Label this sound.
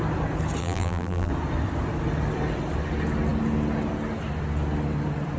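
mechanical hum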